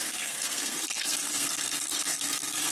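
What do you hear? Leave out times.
Bathroom faucet running into the sink.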